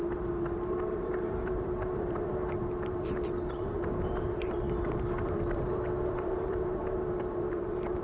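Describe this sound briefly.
A small motor's steady, unchanging whine, with wind rumbling on the microphone and a few faint clicks.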